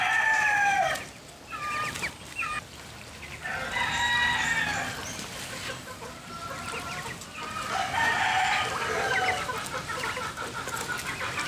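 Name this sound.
rooster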